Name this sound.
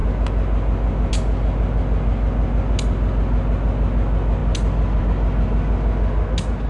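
diesel locomotive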